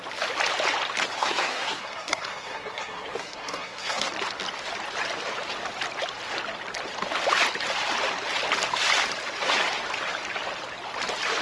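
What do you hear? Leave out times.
Choppy seawater lapping and slapping against a fishing kayak's hull in irregular splashes, with wind on the microphone.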